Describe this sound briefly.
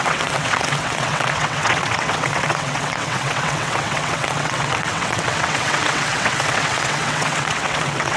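Steady rain falling, an even hiss full of fine individual drop ticks.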